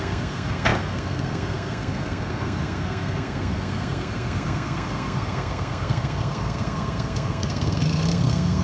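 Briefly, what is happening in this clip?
Hitachi hydraulic excavator's diesel engine running steadily under work, with a few sharp knocks scattered through.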